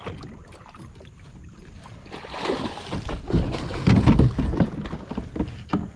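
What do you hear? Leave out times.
Water splashing and sloshing as a northern snakehead is netted beside a plastic kayak and brought aboard, in several irregular bursts.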